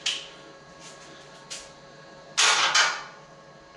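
Metal rack hardware being handled: a Dell ReadyRails server rail and its threaded-rack adapter bracket knock against the rack post. A few light clicks come first, then two loud clanks about a third of a second apart a little past halfway.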